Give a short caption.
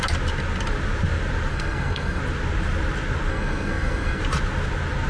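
Screwdriver working screws in the plastic case of a MET VIAN portable suction aspirator: scattered small clicks and ticks.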